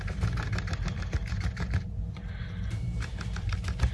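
Stiff paintbrush dabbing thick paint onto paper: a quick, irregular run of soft taps that thins out briefly near the middle.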